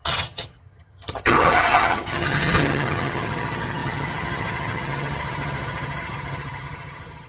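Wood-Mizer LT-40 Super Hydraulic sawmill's engine cranking and catching, then running steadily. A couple of short clicks come first, and the running sound slowly dies away near the end.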